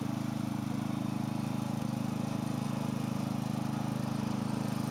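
Riding lawn mower's engine running steadily as the mower drives along at a constant pace.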